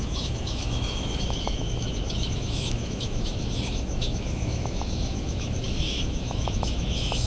United States Minor Outlying Islands - Bonin petrel soundscape ...
Bonin petrel soundscape ... Sand Island ... Midway Atoll ... bird calls ... bonin petrels ... laysan albatross ... white tern ... black noddy ... open lavaliers on mini tripod ... back ground noise ...